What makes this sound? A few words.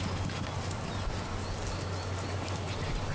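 dog footsteps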